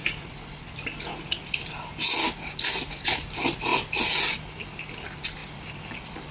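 A person slurping and chewing a mouthful of oil-splashed noodles (youpo mian), with a quick run of slurps from about two and a half to four and a half seconds in and faint mouth clicks before it.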